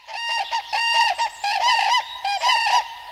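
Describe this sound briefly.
A flock of wetland birds calling together: many short, arched calls repeated and overlapping, with no pause.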